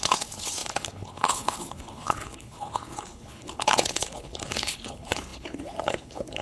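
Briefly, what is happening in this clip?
A person biting and chewing crunchy chocolate snacks: chocolate-coated biscuit sticks and chocolate bars, one crunchy bite after another with chewing in between.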